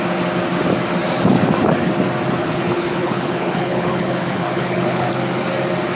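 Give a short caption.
Fire truck's diesel engine running steadily with an even droning hum. A few short knocks sound over it.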